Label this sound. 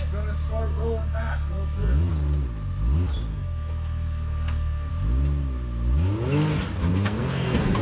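UTV engine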